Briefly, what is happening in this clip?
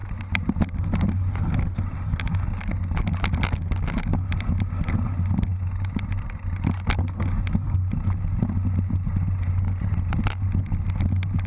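Mountain bike riding over a rough dirt trail, heard from a camera mounted on the bike or rider: a steady low rumble with frequent clicks, knocks and rattles as the tyres go over roots and stones.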